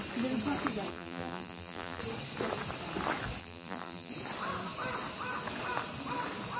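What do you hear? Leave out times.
Summer cicadas in the forest trees, droning in a loud, steady, high-pitched chorus that does not let up.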